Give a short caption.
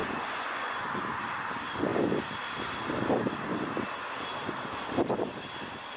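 TEP70S diesel-electric locomotive running: a steady engine sound with a faint high whine, broken by irregular short surges.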